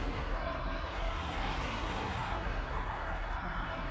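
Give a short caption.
Wind blowing across the microphone outdoors: a steady low rumble with a hiss over it, and no distinct events.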